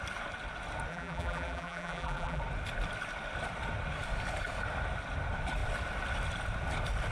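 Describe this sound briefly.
Rushing river water around an inflatable raft on a whitewater run, with wind buffeting the microphone.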